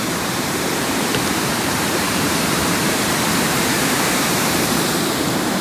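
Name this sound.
waterfall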